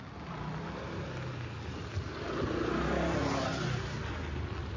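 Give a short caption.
A motor scooter passes close by.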